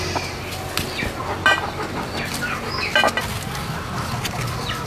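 A chicken clucking twice, two short sharp calls about a second and a half apart, over a faint low hum.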